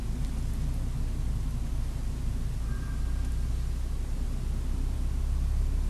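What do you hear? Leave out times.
Footsteps crunching through dry fallen leaves in a few separate spells, with rustling and handling noises in between, over a steady low rumble.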